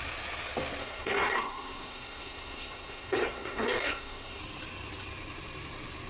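Grated carrots sizzling steadily as they roast in ghee in a steel kadhai. A ringing metal clank comes about a second in, then two more clanks between three and four seconds in as a steel lid is set on the pan.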